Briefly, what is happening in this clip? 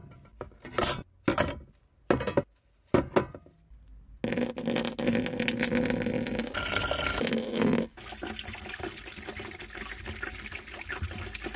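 Rusty metal grinder parts set down into an empty plastic tub, a series of separate knocks.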